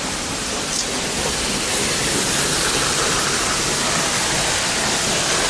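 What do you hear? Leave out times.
Waterfall.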